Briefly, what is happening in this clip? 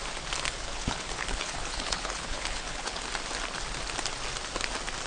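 Water drops pattering: many scattered light ticks over an even hiss, as from rain or drip off wet foliage. A low rumble runs steadily underneath.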